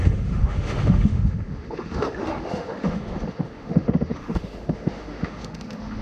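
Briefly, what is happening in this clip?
Kayak paddle strokes, with water splashing and knocking against the kayak's plastic hull in shallow water.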